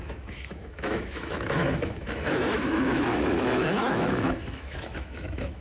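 Zipper on a felt donut cat tunnel being pulled, a rasping run of about three and a half seconds that gets louder toward its end.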